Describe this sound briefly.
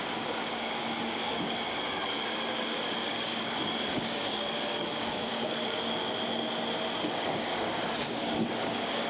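JR 285 series Sunrise Express electric sleeper train pulling out of a station and slowly gathering speed.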